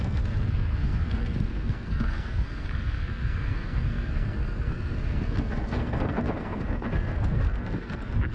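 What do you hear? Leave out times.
Wind buffeting the camera microphone while a mountain bike rolls over a dry dirt singletrack, the tyres rumbling on the trail, with a few scattered clicks and rattles from the bike.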